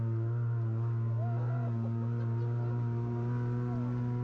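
Side-by-side UTV engine running hard at steady revs as the vehicle ploughs through a muddy pool, with water spraying against it.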